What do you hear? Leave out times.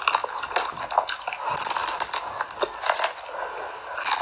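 Close-miked crackling and crunching of a chocolate-coated ice cream bar's hard shell being bitten and chewed, with dense rapid clicks.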